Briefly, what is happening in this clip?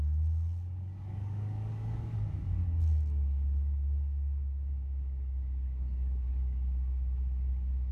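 1968 MGB GT's 1.8-litre four-cylinder engine heard from inside the car while driving slowly, a steady low drone.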